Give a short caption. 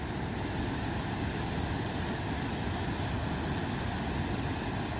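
Steady roar of a waterfall and fast-flowing river water, an even rushing noise with no breaks.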